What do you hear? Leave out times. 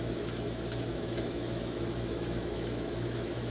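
Metal spatulas tapping, scraping and clinking on a steel rolled-ice-cream cold plate as they chop crushed Cheetos popcorn into the ice cream.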